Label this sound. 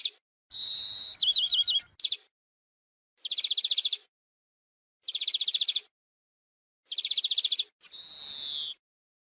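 songbird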